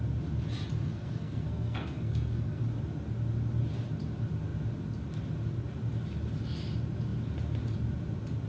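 Steady low room hum, with a few faint small clicks and rustles.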